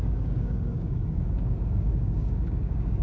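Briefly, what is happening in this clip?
Inside the cab of a moving 2004 CI Riviera motorhome: a steady low rumble of engine and tyre noise as it drives along the road.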